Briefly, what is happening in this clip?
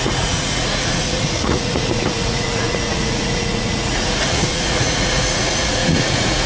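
Subaru Legacy B4 2.0GT's turbocharged EJ20 flat-four idling, heard at the twin exhaust tips.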